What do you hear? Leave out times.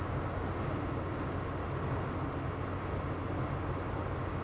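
Steady road noise inside a moving car's cabin: tyre and wind rush with a constant low hum.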